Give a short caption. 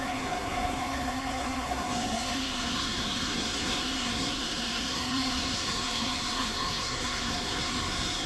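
Ingersoll Rand SSR-EPE50 50 hp rotary screw air compressor running with a steady whine.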